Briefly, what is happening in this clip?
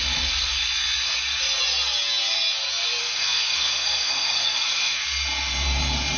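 Angle grinder with a cutting disc starting up and cutting into a van's exhaust pipe at the catalytic converter: a loud, steady, high grinding hiss with a low rumble that rises and falls as the disc bites.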